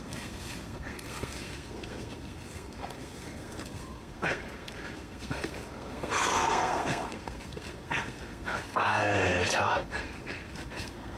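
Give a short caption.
A man breathing hard and groaning with effort as he grips and hauls himself up a tree trunk.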